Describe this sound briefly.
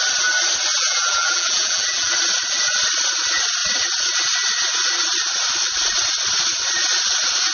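Liquid nitrogen being transferred by hose from a pressurised dewar into a telescope's cooled-detector dewar: a steady high hiss of cold nitrogen gas boiling off and escaping as the warm vessel fills, slowly getting louder.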